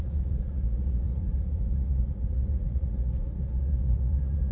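Cabin noise of an Airbus A319-132 with IAE V2500 engines rolling along the runway on the ground: a steady heavy rumble with a faint steady engine whine above it.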